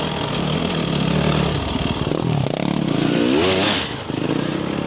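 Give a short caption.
KTM enduro dirt bike engine revving up and down in repeated throttle blips as the bike creeps over rocky ground at walking pace.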